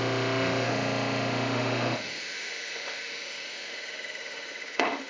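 Old GE AC washing-machine motor running with a steady electric hum, then switched off about two seconds in and coasting down with a slowly falling whine. A single sharp clack comes about five seconds in.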